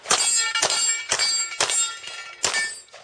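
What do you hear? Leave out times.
Pistol fired in fast strings of shots.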